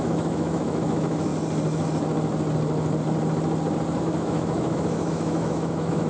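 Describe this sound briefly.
Sakpattana KM-D No.2 rice combine harvester running steadily under load while cutting and feeding rice: its 220 hp turbo diesel engine drones with a steady hum, along with the clatter of the reel, auger and threshing drive. The pitch sags slightly a few times as the load changes.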